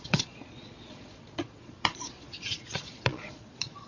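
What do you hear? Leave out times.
A few faint, scattered clicks and small knocks at irregular intervals.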